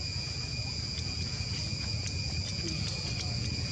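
Steady, high-pitched insect chorus of crickets or cicadas: two unbroken tones, over a low rumble, with a few faint ticks in the middle.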